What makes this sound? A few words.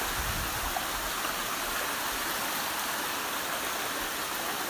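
stream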